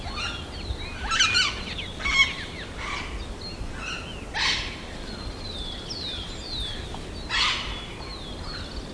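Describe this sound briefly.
Parrots calling: scattered harsh squawks and runs of quick, falling chirps.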